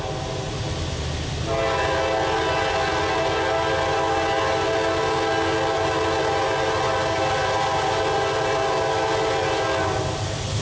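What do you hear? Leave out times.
Horn of a Norfolk Southern GE Dash 9-40CW locomotive leading the cement train: a multi-chime air horn giving two long blasts.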